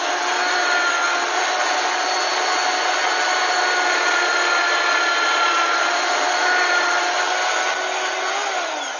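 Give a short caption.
Corded electric drill in a homemade wooden drill-press stand running with a steady motor whine while drilling into a wood block clamped in a wooden vise.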